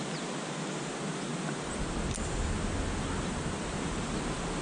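Steady outdoor hiss of open-air ambience. A low wind rumble on the microphone sets in about two seconds in, and a single sharp click comes just after it.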